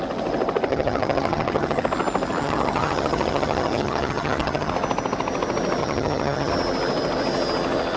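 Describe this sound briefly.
Bell 206 JetRanger helicopter flying low: a fast, even rotor-blade chop with a high turbine whine that slowly falls in pitch.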